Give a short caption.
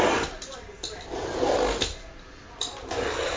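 A cardboard trading-card hobby box being cut open and unpacked: scraping and tearing of cardboard, scattered taps and clicks, and crinkling of foil pack wrappers.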